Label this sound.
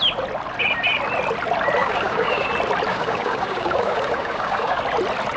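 river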